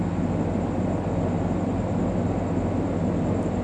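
Steady background hum and hiss with a faint, thin high-pitched whine, unchanging throughout: room tone of the recording setup.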